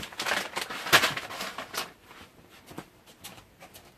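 Rustling and light knocks of packaged pasta side dishes being handled and set down on a wooden shelf, with one sharper tap about a second in; quieter over the second half.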